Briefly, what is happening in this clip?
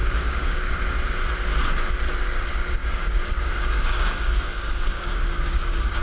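Motorcycle engine running steadily, with heavy wind buffeting on the microphone as the bike travels.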